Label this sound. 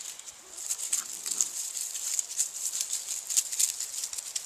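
puppy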